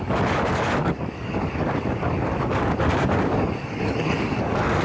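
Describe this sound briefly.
Passenger train running through a rail tunnel.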